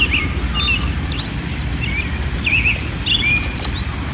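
Small birds chirping short twittering calls several times over a low steady rumble.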